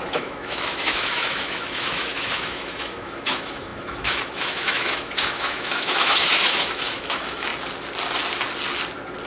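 A West Highland White Terrier puppy chewing and shaking a crinkly toy, giving irregular bursts of crinkling and rustling that are loudest about two-thirds of the way in.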